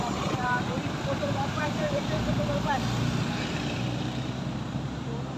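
A motor vehicle engine idling close by with a steady low hum that grows stronger about three seconds in, over general roadside traffic noise, with voices in the background during the first half.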